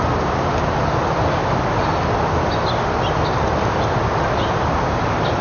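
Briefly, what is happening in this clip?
Steady outdoor background noise, a low hum under an even hiss, with a few faint short bird chirps now and then.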